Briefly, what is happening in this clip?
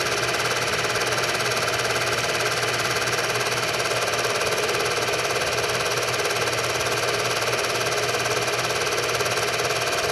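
Film projector running: a steady mechanical whir with no change throughout.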